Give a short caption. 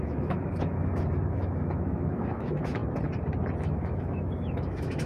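Steady low rumble of wind and water around a small sailboat under way, with scattered clicks and knocks from lines and rigging being handled.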